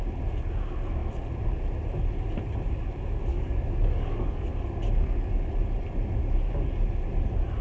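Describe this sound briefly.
Passenger train running at speed, heard from inside the carriage: a steady low rumble of the wheels on the track.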